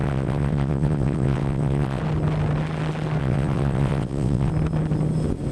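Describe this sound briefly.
DJI Phantom 1 quadcopter's motors and propellers whirring, heard close up from the camera on the drone, with a rushing noise of wind and prop wash over the microphone.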